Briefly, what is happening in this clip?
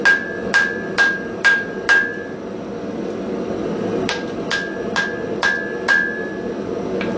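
Hammer blows on a glowing Damascus steel billet at the anvil, setting a forge weld between the stacked billets.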